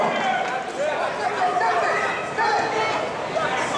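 Crowd of spectators in a gym shouting and calling out, many voices overlapping.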